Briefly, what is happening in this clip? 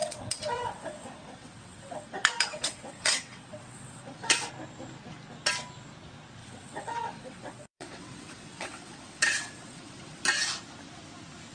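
Metal spatula scraping and clinking against an aluminium wok in irregular strokes as beef and leafy greens are stir-fried, over a low sizzle. Short calls, like a hen clucking, sound now and then among the strokes.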